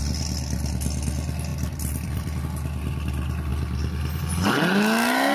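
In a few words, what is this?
car engine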